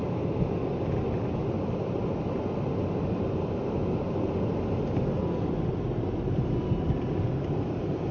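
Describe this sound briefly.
BMW E36 driven on a snowy road, heard from inside the cabin.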